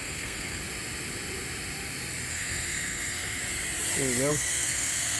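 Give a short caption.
TIG welding arc running steadily on the root pass of a 2-inch Schedule 10 stainless steel pipe.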